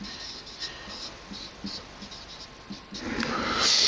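Dry-erase marker writing on a whiteboard: a run of faint, short scratchy strokes as an equation is written, with a louder rush of noise near the end.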